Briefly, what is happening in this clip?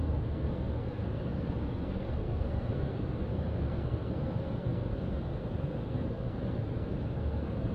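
Kleindienst Euro Combi car wash running, heard from inside the car's cabin: rotating wash brushes and water spray working over the body. A steady, loud, deep noise without pause.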